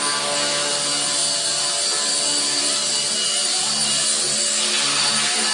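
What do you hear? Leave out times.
V977 micro RC helicopter hovering, its electric motors and rotor giving a steady buzzing whine made of many tones.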